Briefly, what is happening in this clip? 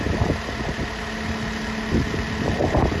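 Snow plow truck working in the distance, its engine a faint steady hum, under gusty wind buffeting the microphone.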